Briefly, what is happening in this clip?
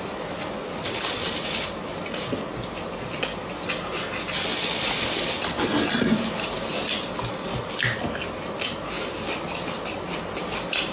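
Eating sounds: roast duck being chewed and its meat pulled apart by hand, with scattered small clicks.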